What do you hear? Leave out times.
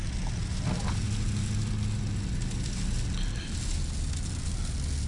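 Duramax turbo-diesel V8 pickup driving, heard from inside the cab: a steady low engine and road drone whose pitch steps up and down a few times.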